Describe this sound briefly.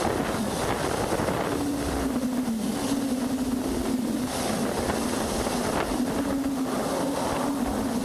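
Voyager 1 plasma wave instrument (PWS) wideband recording from inside Io's plasma torus, played back as sound: a dense, rushing hiss that swells and fades in uneven pulses.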